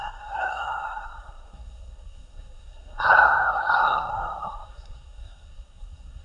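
A man's deep breaths in a yogic double-breathing stretch: two audible breaths about three seconds apart, the second louder.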